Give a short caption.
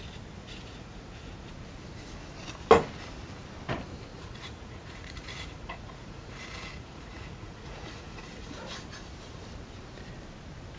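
A carving knife taking short, soft scraping cuts in a green walnut ladle.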